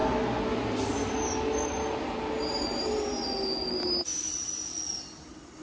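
Queensland Rail electric suburban train braking to a stop at the platform: its motor whine falls in pitch, with high squeals from the wheels and brakes through the middle. The running noise drops away suddenly just past halfway as the train halts.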